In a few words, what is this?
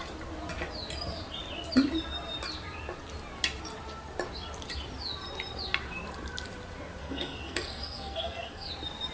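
birds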